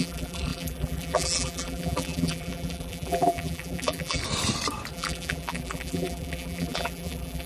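Metal ladle clinking and scraping against a steel wok and a steel bowl as fried meat is scooped out, with a few sharp clinks a second or more apart.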